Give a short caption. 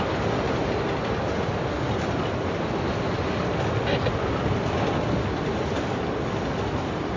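A train's cars rolling past on the track.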